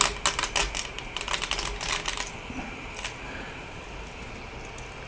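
Quick run of light plastic clicks and snaps as a 3D-printed articulated octopus is worked loose from the printer bed, its jointed tentacle segments clicking against each other. The clicks bunch up in the first two and a half seconds, with one more a little after three seconds in.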